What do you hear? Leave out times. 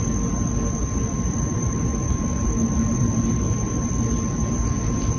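A steady, high-pitched chorus of crickets or similar insects trilling without a break, over faint woodland background noise.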